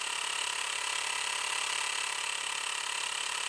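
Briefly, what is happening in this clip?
Homemade 10cc rhombic-drive Stirling engine, pressurized to about 15 psi, running steadily at about 2,100 rpm while driving a small generator under load.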